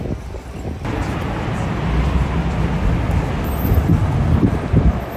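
City street traffic: steady road and tyre noise from buses and cars passing, fuller from about a second in, with a few low gusts of wind on the microphone in the second half.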